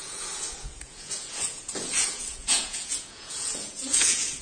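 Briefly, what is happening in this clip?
Handling noise from a handheld phone being swung about: irregular soft rustling and hissing, with two dull low thumps.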